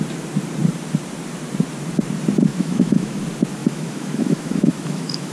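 Domestic cat purring close by: a low, throbbing rumble, with a run of louder low thumps in the middle.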